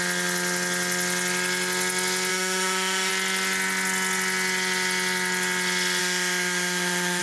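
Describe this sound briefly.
Helitrike microlight helicopter's engine running with its contra-rotating rotors turning.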